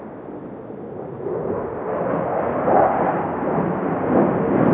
Dogfighting Jets
Three jets jockey for position over a small town
aviation, dogfight, flight, jet, plane